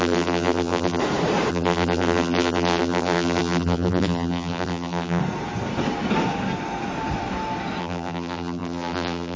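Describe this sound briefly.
R68A subway train pulling out of a station and picking up speed past the platform.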